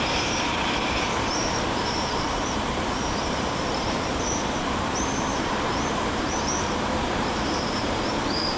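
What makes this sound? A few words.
bird chicks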